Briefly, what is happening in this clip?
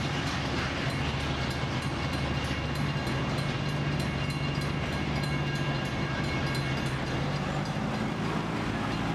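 Metra commuter train and its diesel locomotive passing over a railroad grade crossing with a steady engine hum, while the crossing bell rings.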